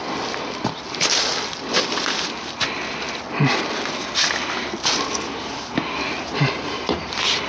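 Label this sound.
footsteps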